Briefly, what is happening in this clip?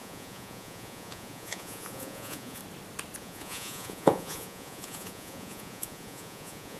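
Hands handling and turning over a plastic-wrapped cardboard phone box: scattered light taps and clicks.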